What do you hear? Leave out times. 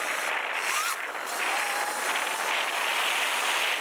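Sur-Ron Light Bee electric dirt bike with a KO Moto Factory Spec motor being ridden: a steady rush of wind and tyre noise, with a faint electric-motor whine that wavers up and down in pitch.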